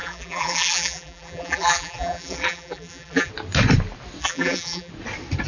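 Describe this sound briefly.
Close-up chewing of crispy pizza, broken by light clinks and knocks of tableware.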